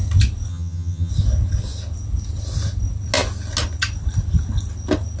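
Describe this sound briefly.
Close-miked eating sounds: chewing of papaya salad and fresh leaves, with scattered sharp clicks of a fork against the plate, over a steady low hum and a continuous high-pitched trill.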